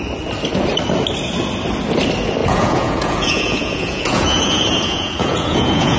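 Badminton rally: rackets striking the shuttlecock with sharp smacks several times, while players' court shoes squeal on the court floor, the longest squeals coming in the second half.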